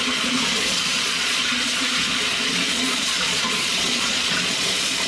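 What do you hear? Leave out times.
Kitchen tap running steadily into a stainless steel sink while a bowl is washed, with a few light clinks.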